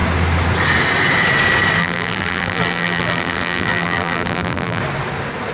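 Table fan's electric motor running with no blade fitted, its freshly replaced bearings spinning the bare shaft, giving a steady hum with a thin high whine. About halfway through the sound begins to fade away steadily, as the motor winds down.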